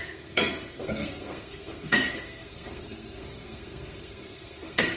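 Metal spoons and forks clinking against ceramic dinner plates while eating, about five sharp clinks: three in the first second or so, one at about two seconds, and one near the end, with a lull between.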